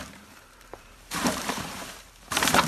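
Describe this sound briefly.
Heaps of empty plastic soda bottles and trash crunching and clattering as they are pushed through and stepped on.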